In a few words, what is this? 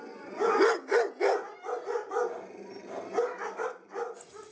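dog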